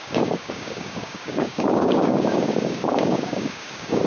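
Football kicked on a grass pitch: a few sharp knocks, with a louder rush of noise through the middle.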